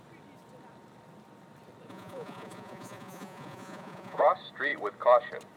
Muhlenberg College Crosswalk, West Chew Street, Allentown, PA, USA - Chew St. Crosswalk
recording of the automated crosswalk that goes between the two sides of chew street. This crosswalk warns pedestrians to be careful when crossing the street